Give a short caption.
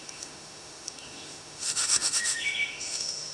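Soft crackling and rustling of dry, shredded rotted wood fibres being picked through by hand.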